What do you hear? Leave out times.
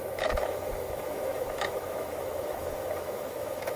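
Muffled underwater sound through an action camera's waterproof housing.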